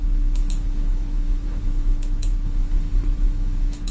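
A few faint computer mouse clicks, mostly in quick pairs, as filter buttons on a web page are clicked, over a faint steady hum.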